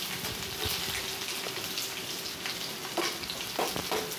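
Sliced onions sizzling in hot oil in a stainless steel kadai while a steel spatula stirs them, knocking and scraping against the pan a few times in the second half.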